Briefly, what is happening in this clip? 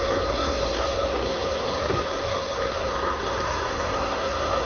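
A steady mechanical hum like an engine idling, holding constant pitch throughout.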